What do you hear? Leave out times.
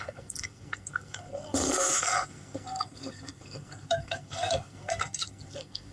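Close-miked eating of soupy instant noodles with vegetables: soft chewing and wet mouth clicks throughout.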